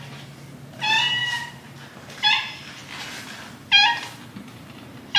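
Orange tabby cat meowing repeatedly: about five separate meows, roughly one every second and a half.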